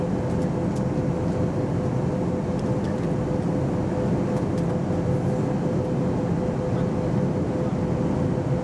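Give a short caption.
Steady in-flight cabin noise of an Airbus A320neo: air rushing past the fuselage over the hum of its CFM LEAP-1A engines.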